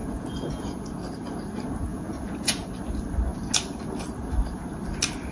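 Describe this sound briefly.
A person chewing food close to the microphone.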